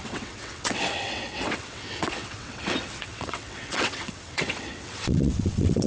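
Footsteps on bare rock and gravel: a few scattered scuffs and steps over a faint background. A louder, uneven low rumble comes in near the end.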